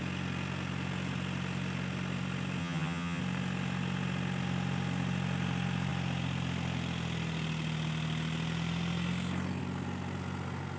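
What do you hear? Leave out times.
Powertrac Euro 45 tractor's diesel engine running steadily under load while it drives a rotavator through a flooded paddy field.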